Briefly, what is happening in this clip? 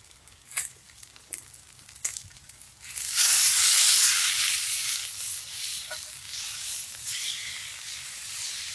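Ribeye steak sizzling in a cast iron skillet over a wood fire.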